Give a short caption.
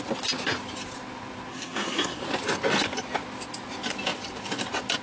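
Plastic CD loader mechanism and metal brackets being handled and fitted together: irregular clicks, knocks and light rattles of plastic and metal parts.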